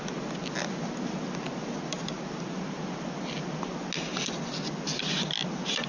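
A hand handling a crossbow: about five sharp, short clicks and scrapes of hard gear in quick succession over the last two seconds or so, over a steady low hiss.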